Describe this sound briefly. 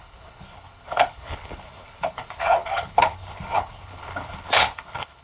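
Scattered sharp clicks and knocks, with rustling and handling noises between, from hand work on the parts inside a stripped car door's window regulator area.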